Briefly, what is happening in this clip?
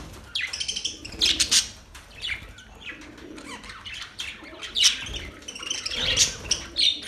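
A flock of budgerigars chattering and chirping: dense, fast warbling in long bouts, with a few short lulls between them.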